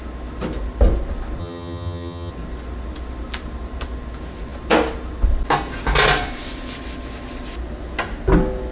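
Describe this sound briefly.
Kitchen tap running into a stainless steel sink and over tomatoes in a stainless steel container, with a few knocks of the metal container.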